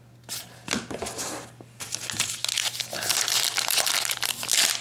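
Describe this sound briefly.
Wrapper of a 2012 Topps Heritage baseball card pack being torn open and crinkled by hand. A few light clicks come first.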